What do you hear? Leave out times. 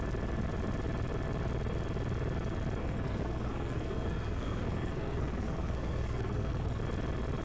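Helicopter cabin noise in steady flight: a constant low rotor and engine drone with a steady whine of several fixed tones above it, heard from inside the cabin.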